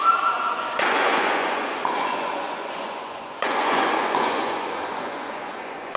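A tennis ball struck by a racket three times, about two and a half seconds apart, with lighter ball bounces on the court in between. Each hit echoes in a large indoor hall.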